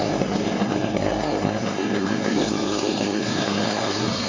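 Eskimo 8-inch gas ice auger's small two-stroke engine idling steadily before it is throttled up.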